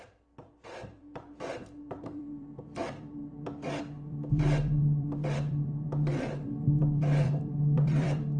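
Stiff broom sweeping debris across a concrete floor, in rough scraping strokes about once or twice a second. A low steady drone comes in about halfway.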